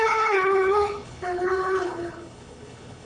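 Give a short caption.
A young girl humming a short tune.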